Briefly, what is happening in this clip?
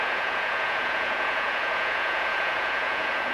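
Steady engine and cabin noise of a single-engine light aircraft heard through the headset intercom as it rolls along the runway.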